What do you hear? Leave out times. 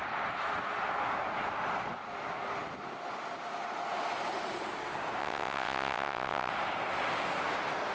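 Steady motorway traffic.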